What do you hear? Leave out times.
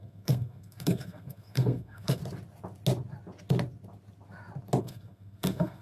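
Hands peeling the worn rubber outsole off a sandal.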